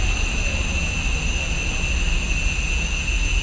碧雲寺竹林生態池, Hsiao Liouciou Island - In the Park
In the Park, Sound of insects
Liouciou Township, Pingtung County, Taiwan, 1 November 2014